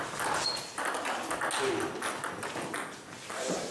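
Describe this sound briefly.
Table tennis balls clicking off the tables and rubber-faced bats in quick, irregular succession, from the near rally and other tables in play.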